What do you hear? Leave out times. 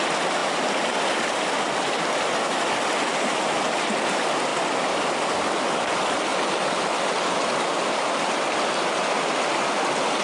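The Najerilla river's current rushing steadily, an even unbroken sound of flowing water.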